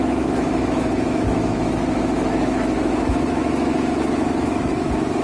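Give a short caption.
A motor running steadily with an even, unchanging drone, which fits the pump or aerator churning the fish tank's water.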